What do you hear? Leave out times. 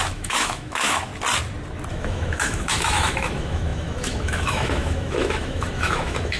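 Crisp deep-fried potato and sabudana pakoras being bitten and chewed.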